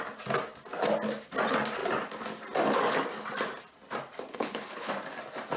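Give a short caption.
Small cardboard box being handled and opened by gloved hands: irregular rustling, scraping and tapping of cardboard, mixed with crinkling plastic wrapping.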